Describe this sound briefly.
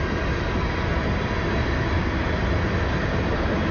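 Freight train cars (tank cars and covered hoppers) rolling steadily past.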